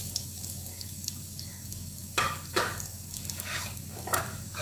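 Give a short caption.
Cumin seeds frying in hot oil in a stainless steel pan: a steady faint sizzle with scattered crackling pops.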